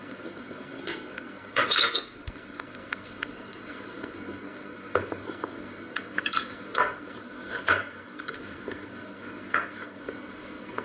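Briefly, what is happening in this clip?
Scattered metallic clicks, clinks and knocks as a tin can is handled on a wooden worktop and its ring-pull lid is pulled open.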